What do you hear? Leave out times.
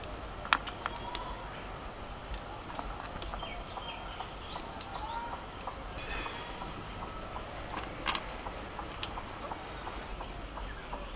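Small birds chirping: many short, high chirps and glides.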